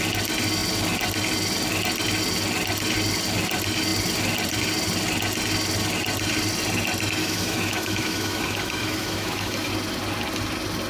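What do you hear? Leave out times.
Small DC gear motor running steadily, driving a crank-and-slider fatigue tester through repeated compression strokes on a 3D-printed elastic part, with a regular light clicking from the mechanism on each cycle.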